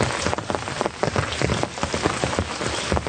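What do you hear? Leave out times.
Steady rain falling.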